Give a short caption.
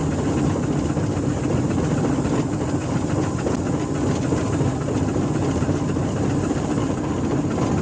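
Steam ploughing engine working its winding drum, hauling a balance plough across the field on a wire rope.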